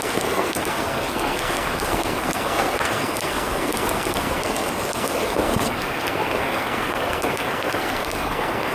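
Resin torch burning: a steady soft hiss with scattered sharp crackles and pops, the loudest few between about two and three and a half seconds in.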